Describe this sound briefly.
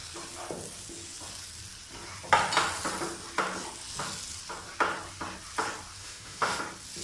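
Wooden spatula stirring and scraping thick semolina and gram-flour halwa around a non-stick frying pan, over a faint frying hiss.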